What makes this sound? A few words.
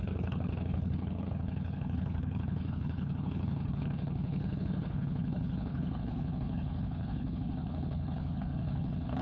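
motorcycle exhaust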